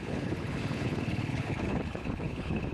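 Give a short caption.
BSA WM20's single-cylinder side-valve engine running steadily at cruising speed, heard from on the bike, with wind rushing over the microphone.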